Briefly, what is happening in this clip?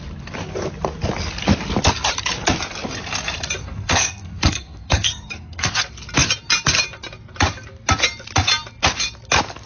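A metal spade digging into soil and brick rubble at the foot of a brick wall.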